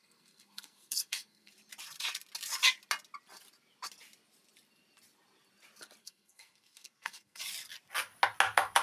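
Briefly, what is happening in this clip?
Intermittent scrapes and clinks of a tool and hand against a shallow metal pan as cement mortar is mixed with water, in scattered clusters with quiet gaps between.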